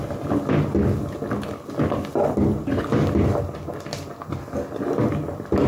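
A spoon stirring thick ogbono soup in a metal pot, giving irregular soft knocks and scrapes against the pot along with wet stirring sounds.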